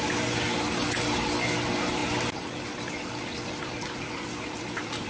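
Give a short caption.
Wet chewing and sucking on adobo chicken feet, with a few small sharp clicks.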